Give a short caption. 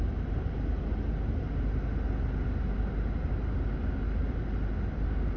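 Steady low rumble of an idling vehicle engine, held at a constant level.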